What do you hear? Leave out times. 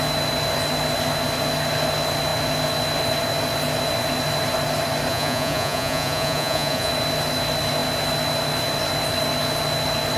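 Steady machine hum from a running motor or fan, with a thin high whine held over it, unchanging throughout.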